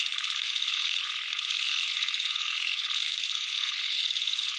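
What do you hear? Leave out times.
Dense chorus of frogs calling, a steady pulsing din with no break.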